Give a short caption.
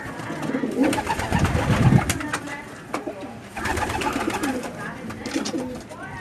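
Domestic pigeons cooing.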